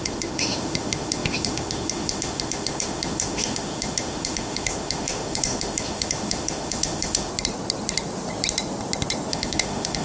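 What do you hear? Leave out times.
Close-miked ASMR tapping.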